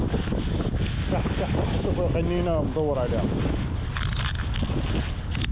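Wind buffeting the camera microphone: a steady low rumble.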